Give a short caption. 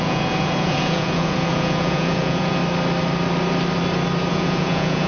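1994 New Flyer D40 bus's Detroit Diesel 6V92TA two-stroke V6 diesel under way, heard from inside the passenger cabin.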